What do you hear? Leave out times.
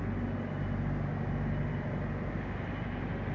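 Diesel of a parked Kenworth cab-over semi rig with a refrigerated trailer, running steadily at idle.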